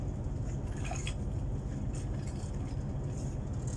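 Steady low background hum, with a few faint soft rustles of a tissue being rubbed over a smartphone's glass screen to clean it.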